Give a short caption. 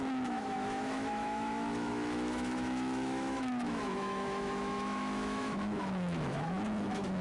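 Honda Civic 1.6 VTi's four-cylinder engine at full race pace, heard from inside the cabin.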